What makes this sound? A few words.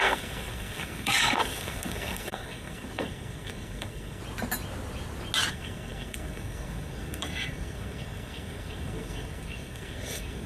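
stir-frying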